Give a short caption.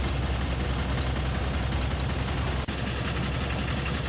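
A heavy truck engine idling steadily.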